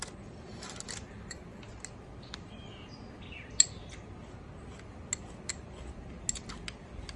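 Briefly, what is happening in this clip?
Metal spoon clicking and scraping against a small glass bowl as food is scooped and eaten.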